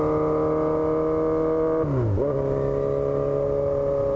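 2010 Kawasaki Z1000's inline-four running very loud through Black Widow full race headers and Vance & Hines Urban Brawler mufflers, holding a steady note. About two seconds in, the pitch drops sharply and then settles steady again. The engine has not been tuned for the new exhaust, and the rider thinks it needs a tuner.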